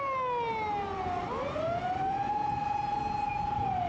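Wail siren of a Japanese emergency response car on a run. Its pitch falls slowly, sweeps back up about one and a half seconds in, holds, and begins to fall again near the end.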